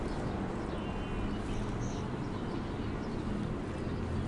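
Urban outdoor ambience: a steady low hum under a constant wash of background noise, with faint bird chirps here and there and a short high trill about a second in.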